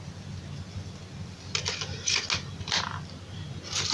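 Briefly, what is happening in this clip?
Sharp plastic clicks and snaps as a JioPhone's battery and back cover are fitted and pressed into place by hand.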